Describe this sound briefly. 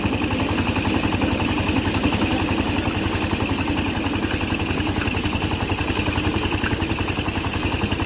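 Small motor driving a homemade model rice thresher drum, running steadily with a fast continuous rattling clatter as rice grains pass through and spill out of the chute.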